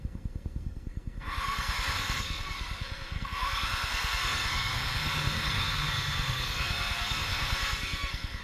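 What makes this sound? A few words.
power saw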